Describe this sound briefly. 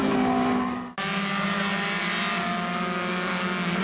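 Several race car engines running at speed on an oval track, their tones held fairly steady.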